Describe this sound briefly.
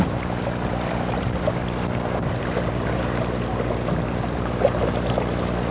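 Canoe paddles sweeping through flat water in a two-person Canadian canoe: soft splashes and water gurgles.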